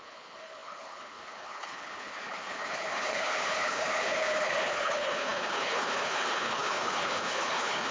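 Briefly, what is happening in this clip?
Intermodal freight train passing close by on the near track.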